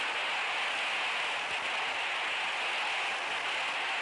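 Prolonged applause from the deputies filling a parliamentary chamber: a dense, steady clapping on an old film soundtrack.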